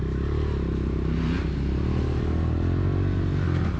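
Honda CRF125F's small single-cylinder four-stroke engine running at low speed as the trail bike is ridden slowly over dirt with the clutch partly held in. The engine note wavers a little and shifts near the end.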